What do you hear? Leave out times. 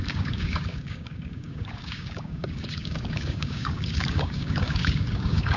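Water splashing and sloshing in short, irregular strokes as hands or feet work through shallow floodwater, over a steady low rumble.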